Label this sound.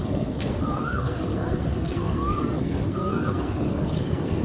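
bird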